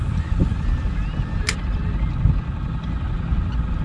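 Steady low rumble of wind and engine on an open fishing boat, with seabirds calling faintly over the water and a single sharp click about one and a half seconds in.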